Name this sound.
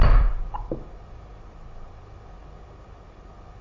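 thump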